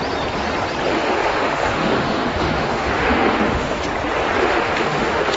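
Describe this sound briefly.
Soft, steady wash of small waves lapping at a rocky, shell-covered shoreline.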